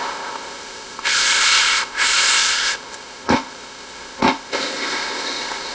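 Hands handling unboxing packaging: two short rubbing or sliding sounds, then two sharp clicks about a second apart, then fainter rubbing.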